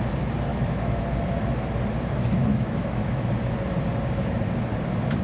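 Steady low rumble of an N700 series 8000 Shinkansen train running, heard inside the passenger car, with a faint click about four and a half seconds in.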